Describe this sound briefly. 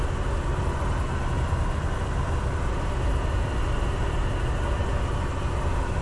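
Semi truck cruising, heard from inside the cab: a steady low engine drone mixed with road noise.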